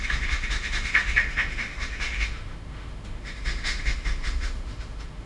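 A stiff paintbrush scratching in quick, soft back-and-forth strokes over the paper-covered roof of a small wooden model, dry brushing light gray paint onto it. The strokes come in one spell, stop briefly about two and a half seconds in, start again for a second, and then fade.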